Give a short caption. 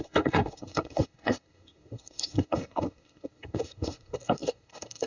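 Kitchen knife chopping a red onion on a wooden cutting board: sharp knocks of the blade cutting through the onion onto the wood, in three runs of quick strokes with short pauses between.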